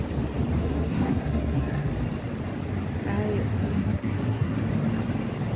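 Steady low rumble of city street traffic with engine hum, with wind buffeting the microphone.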